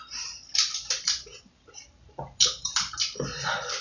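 Long paper grocery receipt rustling and crinkling as it is handled, in short irregular bursts.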